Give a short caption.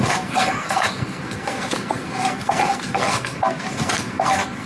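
Irregular light metal clanks and clicks from a pedestal charcoal grill being handled, some of them ringing briefly.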